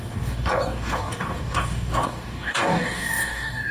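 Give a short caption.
Sharp metallic knocks and clanks at uneven intervals, a few of them ringing briefly.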